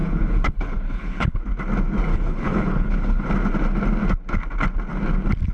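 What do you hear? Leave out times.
Wooden wheels of an unpowered soapbox kart rolling fast on asphalt, giving a steady rolling rattle with many sharp knocks and jolts over the rough, cracked road surface.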